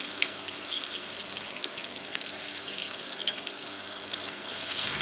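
Whole golden pomfret deep-frying in hot oil in a wok: a steady bubbling sizzle with fine crackles, a little louder near the end.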